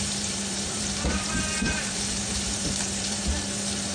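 Bacon sizzling in hot oil in a frying pan, a steady hiss, while it is stirred with a spatula that knocks and scrapes against the pan a few times, starting about a second in.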